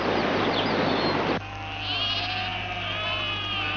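A steady hiss of outdoor ambience that cuts off abruptly about one and a half seconds in, followed by faint sheep bleating, several overlapping calls.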